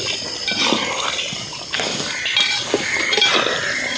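Metal ladle clinking and scraping against a large metal cooking pot as a thick, simmering duck curry is stirred. There are several separate light knocks, the loudest in the second half.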